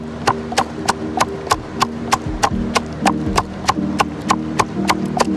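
Wooden stick pounding red chillies and seeds in a stainless steel tumbler, making sharp, evenly paced knocks about three to four times a second.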